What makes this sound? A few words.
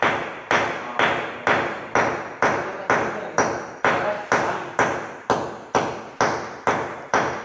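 hammer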